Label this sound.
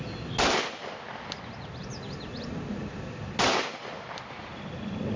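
pistol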